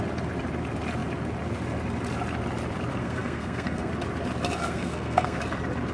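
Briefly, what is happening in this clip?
Corned beef and potato mixture simmering in a skillet, a steady bubbling hiss over a low hum.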